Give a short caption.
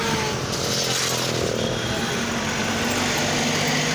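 Road and wind noise from a moving car.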